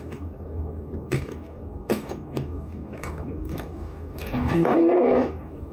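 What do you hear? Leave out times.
A shaker container being opened, tapped and shaken over a metal baking pan: a string of sharp clicks and taps.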